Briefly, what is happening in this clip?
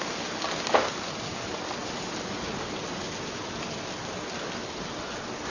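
A steady, even hiss.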